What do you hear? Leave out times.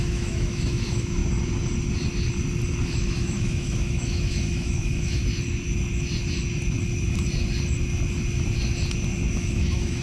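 Steady night chorus of crickets and other insects: an unbroken high trill with evenly repeating chirps above it, over the low rush of a wood campfire burning in a steel fire ring.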